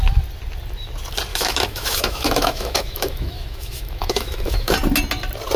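Pot of oden broth bubbling over a wood fire: irregular small pops and crackles, over a low steady rumble.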